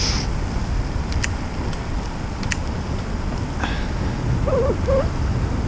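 Wind rushing over the microphone of a camera on a moving bicycle, with a steady low rumble of tyres on an asphalt trail. Two light ticks are heard, about a second apart.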